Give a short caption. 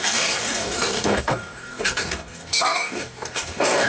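Metal pipes and wooden boards clattering and clinking as they are shifted and dragged out across the cargo floor of a UAZ, a run of knocks.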